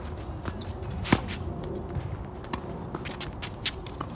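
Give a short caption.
Tennis rally on a hard court: a ball struck by rackets with sharp pops.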